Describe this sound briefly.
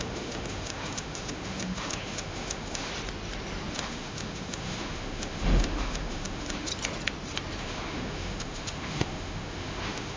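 Barber's scissors snipping in quick, irregular runs as they trim short hair along the nape of the neck.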